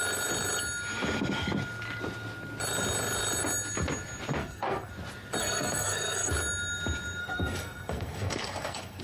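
Telephone ringing, three rings in a row, with a few soft thumps between them.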